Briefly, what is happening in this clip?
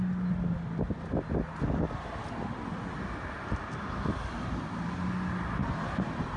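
Fireworks going off.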